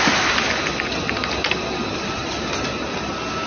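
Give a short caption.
Gantry CNC drilling machine boring an 80 mm hole in steel plate with a U drill (indexable-insert drill).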